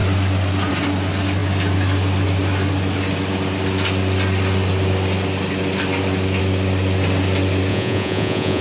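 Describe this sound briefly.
Commercial bird's eye chili cleaning machine, with its screening and air-separation sections, running.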